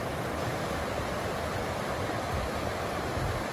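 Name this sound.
river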